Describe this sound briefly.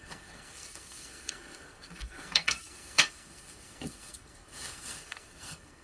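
Screwdriver working on a small metal chainsaw carburetor (Tillotson) during disassembly.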